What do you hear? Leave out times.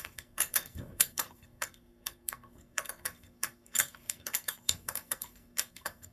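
Small hand wrench clicking on metal as the housing bolts of a Garrett TE62 turbocharger are worked loose: quick light metallic clicks in short irregular runs.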